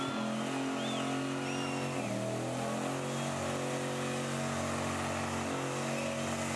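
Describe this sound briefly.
Muscle car's engine held at high, steady revs during a burnout, with its tyres spinning.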